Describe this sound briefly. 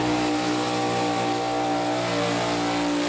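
Modified gas pulling truck's engine at full throttle under load as it drags the sled.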